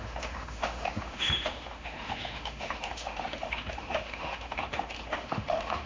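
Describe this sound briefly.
Two basset hounds eating dry kibble from ceramic bowls: a steady run of irregular crunching, chewing and small clicks of food against the bowls.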